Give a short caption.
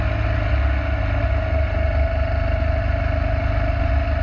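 Motorcycle engine running steadily at road speed, under a heavy low rumble of wind on the microphone.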